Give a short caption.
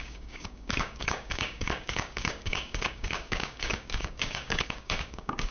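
Deck of oracle cards being shuffled by hand.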